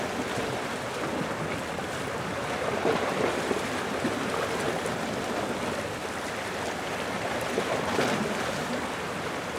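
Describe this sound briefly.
Gentle ocean waves washing and lapping on the shore: a steady wash of water with small splashes.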